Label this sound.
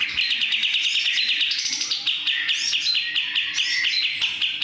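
bulbul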